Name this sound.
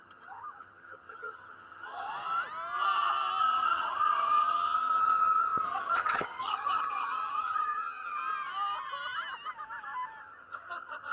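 people screaming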